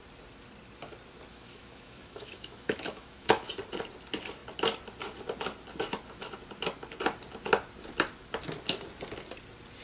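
Small clicks and rustles of insulated control wire being handled and pushed into a contactor's terminals, several a second from about three seconds in until near the end.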